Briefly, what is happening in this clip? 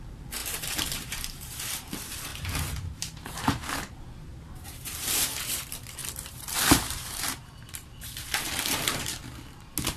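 Plastic mailer bags crinkling and rustling in intermittent bursts as they are handled and unwrapped.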